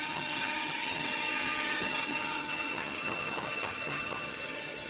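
Vacuum cleaner running steadily: a hiss of rushing air with a high motor whine, and a few light knocks of the nozzle about three to four seconds in.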